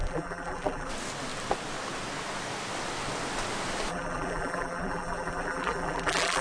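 Steady rushing of a river flowing over rocks, an even wash of water noise. A few faint knocks come early, and a brief louder rustle comes near the end.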